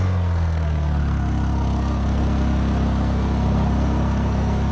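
Honda EU3200i inverter generator running in eco mode, its engine speeding up over about the first second and a half as another work light's load comes on, bringing it to about 2000 watts, then running steadily at the higher speed.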